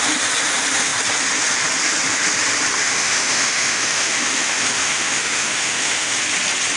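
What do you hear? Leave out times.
Small waterfall pouring into a rock pool.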